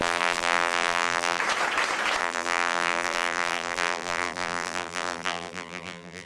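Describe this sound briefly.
Audience applauding.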